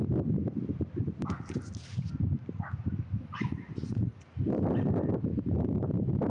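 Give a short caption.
Wind buffeting a phone's microphone.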